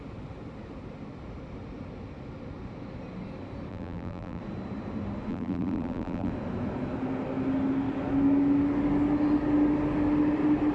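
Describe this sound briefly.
ÖBB Class 1116 Taurus electric locomotive pulling a passenger train away from the platform.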